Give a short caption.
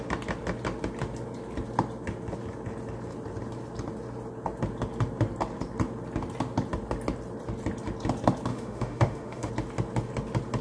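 A fork whisking eggs, water and melted butter in a plastic bowl: fast, uneven clicking of the tines against the bowl, over a faint steady hum.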